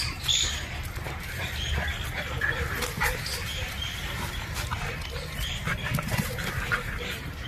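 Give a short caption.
A mother dog and her puppy play-fighting, with faint short high yelps and squeaks scattered through.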